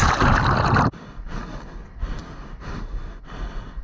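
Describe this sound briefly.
Wind buffeting an action camera's microphone while riding a kiteboard across the water, with irregular knocks and slaps from the board on the chop.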